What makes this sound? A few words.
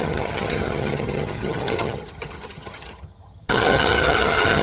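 toy train motor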